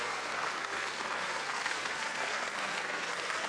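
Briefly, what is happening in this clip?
A large audience applauding steadily, the clapping unbroken throughout.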